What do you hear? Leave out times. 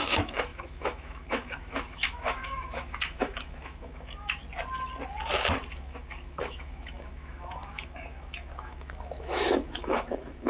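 Close-miked chewing and crunching of yam sai tan (spicy pork uterus salad) eaten with fresh raw vegetables and herbs. Irregular wet clicks run throughout.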